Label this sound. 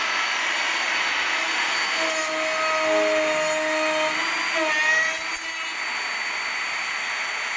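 router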